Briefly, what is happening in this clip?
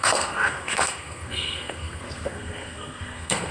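Cricket bats striking balls in practice nets: a series of sharp, irregularly spaced cracks, about ten over the stretch, some louder and nearer, others fainter from neighbouring nets.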